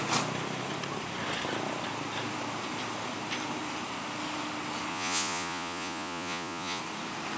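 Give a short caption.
Heavy diesel trucks driving over a railway level crossing: engines running over steady road noise.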